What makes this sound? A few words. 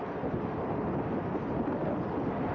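ship machinery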